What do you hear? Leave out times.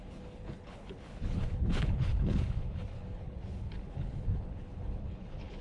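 Riding a Doppelmayr detachable quad chairlift: wind on the microphone and a low rumble, with a faint steady hum.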